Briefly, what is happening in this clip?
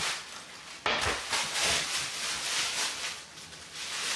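Thin plastic bag rustling and crinkling in repeated bursts as it is waved about and batted by a cat's paws.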